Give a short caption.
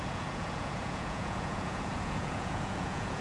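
Engines of a line of stopped trucks and cars idling in a traffic queue: a steady low rumble.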